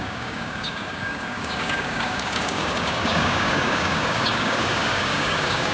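Outdoor traffic noise: a motor vehicle passing, its rumble growing louder about two and a half seconds in, with a few faint high chirps.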